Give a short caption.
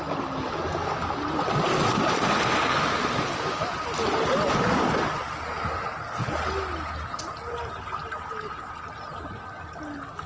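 Sea waves washing onto a sandy beach.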